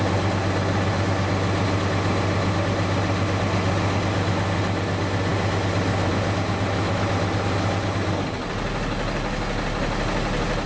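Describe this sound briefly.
Semi-truck diesel engine running steadily while its air compressor builds brake air pressure toward governor cut-out.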